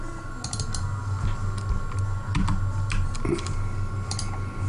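Scattered computer keyboard and mouse clicks, a few sharp isolated taps, over a steady low electrical hum.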